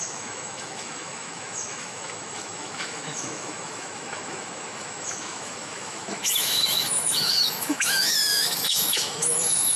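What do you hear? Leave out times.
A young macaque screaming in a long run of shrill, high-pitched cries with short breaks.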